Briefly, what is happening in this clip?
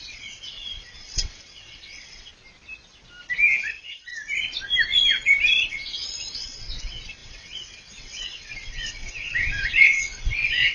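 A songbird singing.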